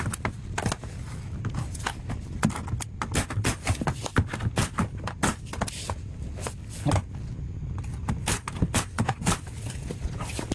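Pneumatic brad nailer firing repeatedly into baseboard trim: sharp, irregular snaps, several a second, over a steady low hum that stops near the end.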